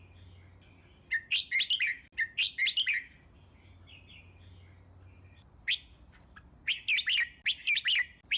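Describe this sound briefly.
Red-whiskered bulbul singing.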